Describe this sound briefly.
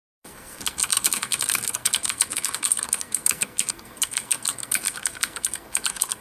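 Fast typing on a Filco Majestouch Convertible 2 mechanical keyboard with clicky Cherry MX Blue switches.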